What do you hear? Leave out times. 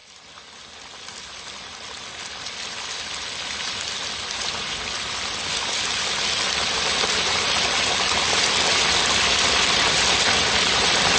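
Whole turkey being deep-fried in a tall stockpot of hot oil over a propane burner; the oil sizzles and bubbles, growing steadily louder from faint to strong.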